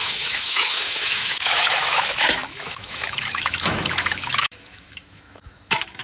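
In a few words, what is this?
pouring water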